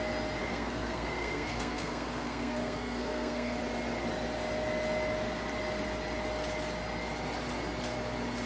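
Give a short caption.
Shark Navigator upright vacuum running steadily on a shag rug, its motor whine swelling gently as it is pushed back and forth, with scattered light crackles of grit being sucked up.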